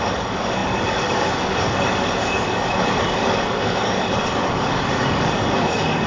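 Steady mechanical noise with a few thin, high, steady whining tones running through it and no clear rhythm.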